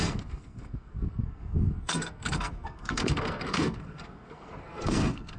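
Steel cab door of a 1983 Kenworth K100 cabover slammed shut twice, about five seconds apart, with smaller latch clicks and knocks in between. The rotary door latch is not catching reliably: it worked one time, then would not hold again.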